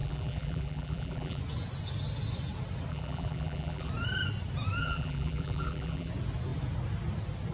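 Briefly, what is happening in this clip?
Outdoor tree-canopy ambience: a steady high insect drone.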